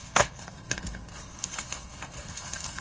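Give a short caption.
Plastic parcel packaging crinkling and tearing as it is cut with a knife and pulled open by hand.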